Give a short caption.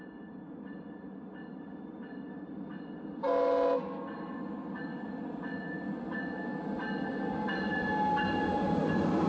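A Via Rail passenger train approaching.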